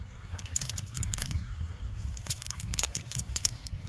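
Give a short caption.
Fishing cast net being handled and picked through by hand: scattered light clicks and rustles of the mesh, over a steady low rumble.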